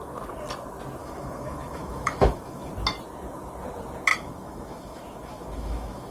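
A few sharp clicks of a metal fork against a plate, the loudest about two seconds in, over a faint steady hum.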